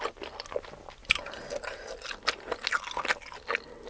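Close-up, wet chewing and mouth sounds of someone eating instant noodles in a thick spicy seblak sauce: irregular smacks and small clicks, with one sharper click about a second in.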